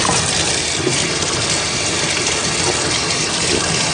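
Water running steadily from a tap into a stainless-steel fish-cleaning sink, splashing over fish and a knife held under the stream.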